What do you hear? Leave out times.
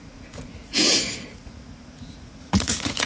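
A woman breathing out audibly several times: one breathy exhale.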